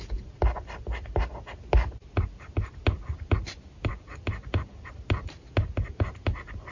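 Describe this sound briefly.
A stylus nib writing on a tablet's glass screen: quick, irregular taps and short scratchy strokes of handwritten characters.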